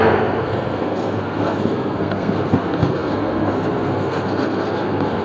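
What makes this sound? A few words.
chalk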